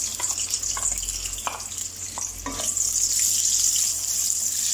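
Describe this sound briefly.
Sliced onions frying in hot oil in a metal karahi.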